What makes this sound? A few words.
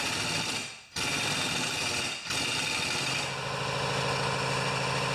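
impact wrench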